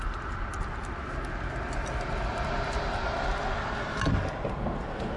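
A steady outdoor rumble, with faint clicks of handling and one sharp click about three and a half seconds in: side cutters snipping a plastic zip tie off a throttle body.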